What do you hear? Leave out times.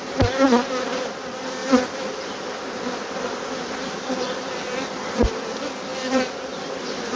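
Honeybees humming steadily in an opened hive, with four sharp wooden knocks and clicks.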